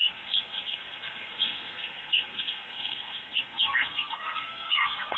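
Birds chirping faintly in short, scattered high calls, with a few sharp clicks near the end.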